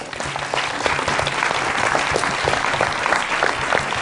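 Audience applauding: the clapping swells up within the first moment and then holds steady, many separate claps overlapping.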